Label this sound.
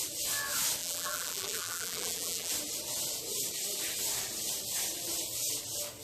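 whiteboard wiping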